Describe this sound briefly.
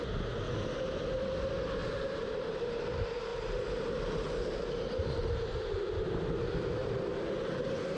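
Electric go-kart motor running under way with a steady whine that drifts up and down in pitch as the kart speeds up and slows through the corners, over a rush of tyre and road noise.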